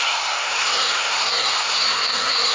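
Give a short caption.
Compact electric trim router running with a steady motor whine as it cuts along the edge of a wooden box, the pitch dipping and wavering under load.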